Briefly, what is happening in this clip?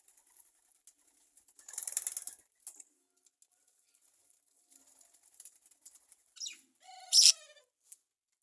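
Small aviary birds giving short, high chirps, singly and in quick clusters.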